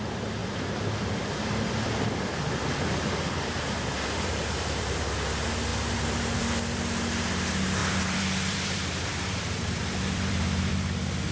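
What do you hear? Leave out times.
A fire boat's engines run steadily while its water cannon sprays, mixed with a constant rush of water and wind noise on the microphone.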